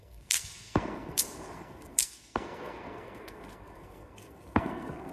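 Snap pops (bang snaps) thrown on the ground crackling: a scatter of small sharp snaps, with three louder bangs, about half a second in, near the middle and near the end, each trailing off in an echo.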